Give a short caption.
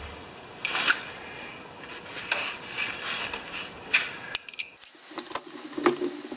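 Screwdriver and small screws clicking and scraping against a chainsaw's carburetor frame and housing as the parts are fitted by hand: irregular light clicks and ticks.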